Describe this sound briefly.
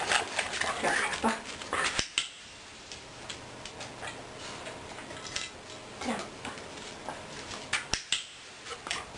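A husky vocalizing in several short falling calls, with sharp clicks scattered throughout.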